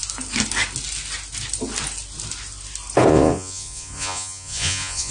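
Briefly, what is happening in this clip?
Cooking oil heating in a nonstick frying pan, faintly crackling and spitting.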